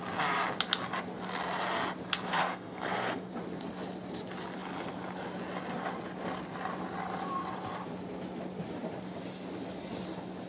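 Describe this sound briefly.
Battery-powered plastic toy excavator crawling on its plastic tracks over a concrete floor.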